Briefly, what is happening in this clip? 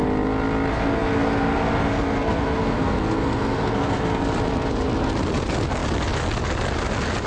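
Can-Am Outlander 850 XMR ATV's V-twin engine, on its stock CVT clutch, running steadily under way at high revs.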